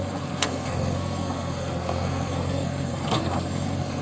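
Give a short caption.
JCB 3DX backhoe loader's diesel engine running steadily under load while the backhoe works.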